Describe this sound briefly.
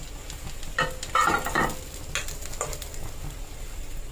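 Oil sizzling in a nonstick frying pan as fried beef patties are lifted out with a steel slotted spatula.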